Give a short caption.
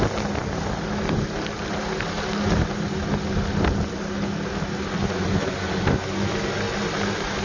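Motorcycle engine running at steady cruising revs, heavily overlaid by wind rumbling and buffeting on the microphone at road speed.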